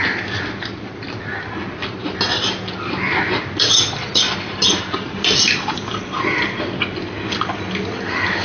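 Metal fork clinking and scraping on a plate of noodles, with a cluster of sharp clinks about three and a half to five and a half seconds in. Soft chewing sounds come in between.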